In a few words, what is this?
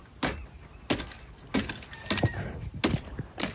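woodpecker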